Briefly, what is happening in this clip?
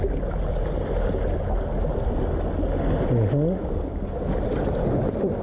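Wind buffeting the microphone with a steady low rumble, over sea water surging and washing among concrete breakwater tetrapods.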